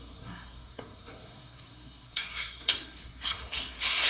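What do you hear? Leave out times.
Steel rod clinking and scraping against a half-pipe bending form held in a steel bench vise as the rod is handled for bending.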